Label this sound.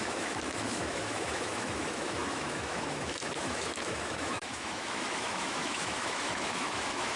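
river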